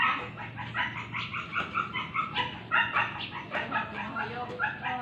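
An animal calling in a rapid string of short, repeated calls, several a second.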